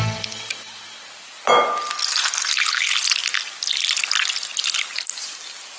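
Milk poured onto bread cubes in a glass bowl, splashing and trickling for about three seconds before tapering off. Just before the pour there is a brief glassy clink.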